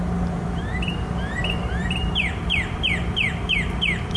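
A songbird singing: a few short rising whistles about a second in, then a run of about eight clear falling whistles, roughly three a second. A faint steady low hum lies underneath.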